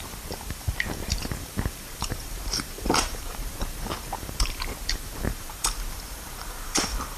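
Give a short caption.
Close-miked mouth sounds of someone eating fufu and peanut soup with the fingers: wet chewing and sharp, irregular mouth clicks.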